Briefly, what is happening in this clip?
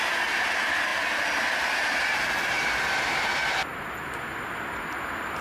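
Passenger coaches of an intercity train rolling past on electrified main-line track: a steady rush of wheels on rail with a high ringing tone that sags slightly in pitch.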